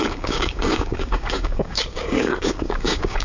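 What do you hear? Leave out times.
Close-miked eating of spicy hot pot: quick wet smacks and clicks of chewing, with a few longer slurps.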